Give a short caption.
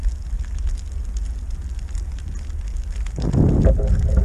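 Wind buffeting the microphone, a steady low rumble.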